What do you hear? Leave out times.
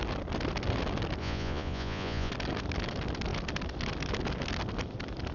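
Steady wind rush buffeting the microphone of a moving BMW F800GS motorcycle, with the bike's running noise underneath.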